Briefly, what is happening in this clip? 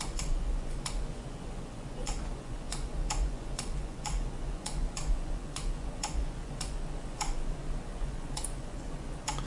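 Computer mouse clicking.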